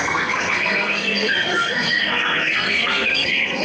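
White-rumped shama (murai batu) singing: a fast run of rising notes in the first second, then a stream of varied phrases, with voices in the background.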